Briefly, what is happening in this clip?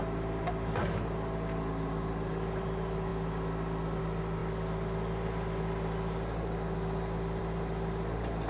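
Kubota diesel engine of a KYMRON XH26 mini excavator running steadily under digging load.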